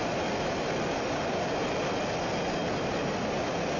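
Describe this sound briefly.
Steady, loud, unbroken mechanical din from a French fry production line's processing machinery, with a faint high whine running under it.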